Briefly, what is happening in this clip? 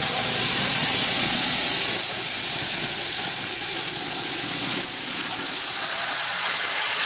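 TOMIX N-gauge JR 185 series model train, fifteen cars long, running on plastic cant track: a steady, high-pitched rushing noise of the wheels and drive.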